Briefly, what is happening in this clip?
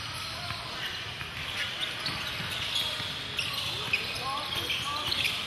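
Basketball game sounds in a large gym: the ball bouncing on the hardwood court, short sharp sneaker squeaks, and indistinct players' and spectators' voices over a steady echoing hall din.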